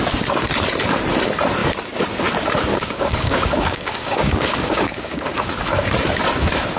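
Hooves of a ridden horse thudding irregularly on grassy ground, heard from the saddle.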